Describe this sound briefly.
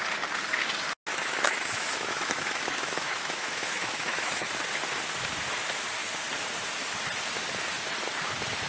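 Steady hiss of skis sliding over the snow track while being towed up a drag lift.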